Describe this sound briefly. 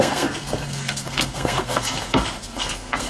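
Irregular knocks, taps and rustles of a plastic bucket and paper mold liners being handled while thick soap batter is poured into wooden loaf molds.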